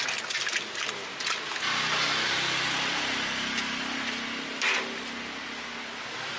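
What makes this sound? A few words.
cooking utensils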